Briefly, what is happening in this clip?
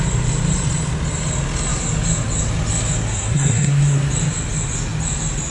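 Insects calling outdoors: a steady, high, pulsing trill, over a low background rumble.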